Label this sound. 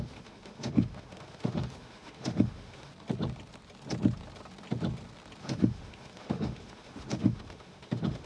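windshield wipers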